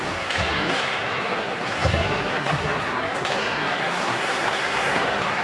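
Ice hockey game sound: a steady hiss of skates and sticks on the ice, broken by a few sharp knocks and a dull thud about one and a half seconds in, typical of puck, sticks and boards.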